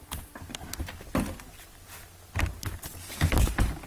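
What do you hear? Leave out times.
Camera handling noise: irregular rubbing, scraping and knocks as the camera is gripped and moved about.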